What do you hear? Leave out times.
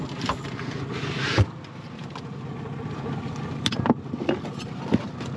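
Small boat's outboard motor idling, with scattered knocks and clicks of handling on deck.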